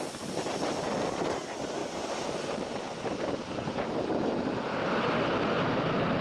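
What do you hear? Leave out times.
Airbus A320-214's CFM56 turbofans on short final.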